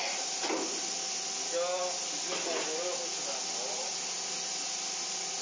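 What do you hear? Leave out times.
Steady, loud hiss with a constant hum from a CNC machining center standing idle with its table exposed, unchanging throughout.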